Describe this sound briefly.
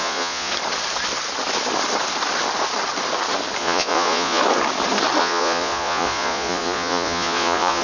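Skis sliding downhill on packed snow, a steady hiss.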